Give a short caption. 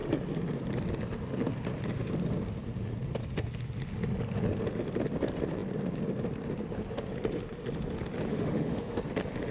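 Steady rumble of an electric longboard riding along a road: wheels rolling on the asphalt with wind buffeting the microphone.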